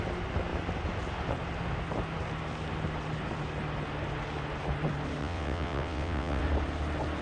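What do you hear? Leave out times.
Yamaha R15 V2's 150 cc single-cylinder four-stroke engine running steadily at highway speed, its note shifting a few times as the throttle changes, with wind buffeting the microphone.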